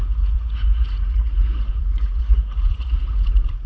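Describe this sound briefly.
Water lapping and splashing around a stand-up paddleboard on the sea, over a steady low wind rumble on the microphone.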